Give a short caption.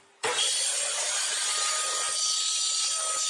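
A few light handling clicks.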